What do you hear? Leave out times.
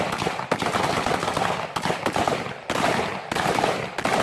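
A line of rifles firing together in rapid, overlapping shots, a near-continuous volley with no break between reports.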